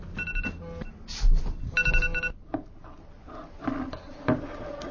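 Smartphone alarm beeping in short rapid bursts, twice, then stopping. Rustling between the bursts and a single soft tap near the end.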